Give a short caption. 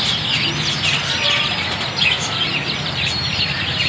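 A cage full of young chicks peeping all at once: a dense, constant chorus of short, high, downward-sliding cheeps, with a low steady hum underneath.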